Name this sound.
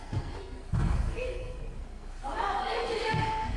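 football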